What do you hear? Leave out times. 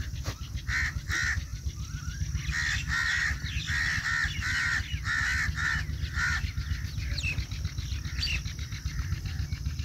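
Crows cawing in runs of short, quickly repeated calls, with pauses between the runs, over a steady low rumble.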